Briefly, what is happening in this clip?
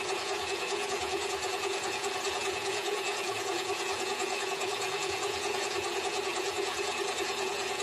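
Small metal lathe running steadily, spinning a steel brake caliper piston from a Honda Transalp while an aluminium dish-scrubbing pad is held against it to polish off the built-up deposits: a steady motor hum with a fine scrubbing rasp over it.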